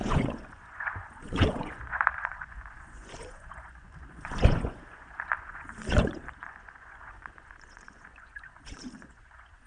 Kaunas, Lithuania, microphones in the beach sand
stereo hydrophone buried in the beach's sand and mono hydrophone in lagoon's water
Kauno miesto savivaldybė, Kauno apskritis, Lietuva, 19 August 2021, 14:10